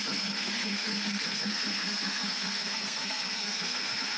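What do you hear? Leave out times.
Small electric motor and gearing of a model railway turntable running, turning the bridge with a locomotive on it.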